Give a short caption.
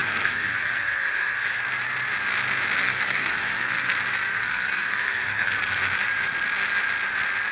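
V262 quadcopter's motors and propellers whining steadily, heard close up from the camera mounted on the craft.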